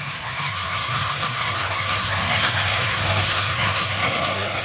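Fruit grinder's electric motor running with a steady hum while it crushes apples, a gritty grinding hiss swelling in the middle.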